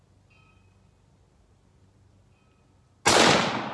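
A single .30-06 rifle shot from a Rock Island Arsenal M1903 Springfield bolt-action rifle about three seconds in, its report dying away in a long, slowly fading echo.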